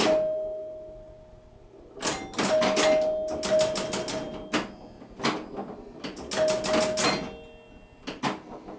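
1974 Williams Skylab electromechanical pinball machine in play: bursts of sharp mechanical clicks and clacks from its coils, switches and scoring mechanism, separated by pauses of a second or two, with a steady tone held through the busier bursts.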